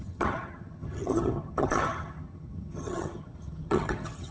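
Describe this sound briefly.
Small lock-wiring hardware being handled on a tabletop.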